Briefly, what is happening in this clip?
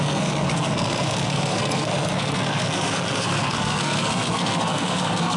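Drag-racing dragster's engine idling loudly and steadily, with no revving.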